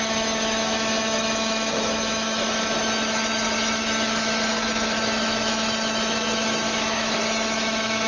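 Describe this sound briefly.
Large 2200-ton injection moulding machine running, a steady machine hum made of several constant tones.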